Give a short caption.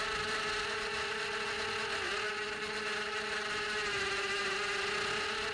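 ZMR250 racing quadcopter's brushless motors and propellers whining in flight, heard from the onboard camera.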